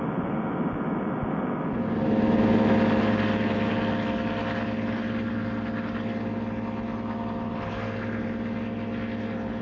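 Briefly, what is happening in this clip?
Paramotor trike's engine and propeller running in flight just after takeoff.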